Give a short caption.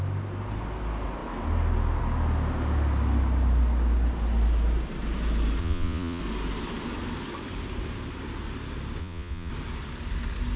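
Road traffic close by: a large vehicle's engine running low and steady, with the hiss of tyres swelling as vehicles pass.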